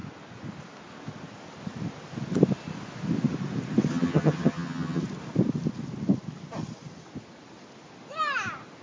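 Irregular scuffs and knocks of children climbing over a tree trunk and branches, loudest in the middle. Near the end comes one short high call that falls steeply in pitch.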